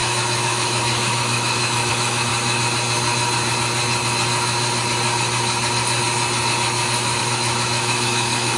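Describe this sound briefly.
Steady machine hum with a few thin whining tones above it, unchanging in level and pitch throughout.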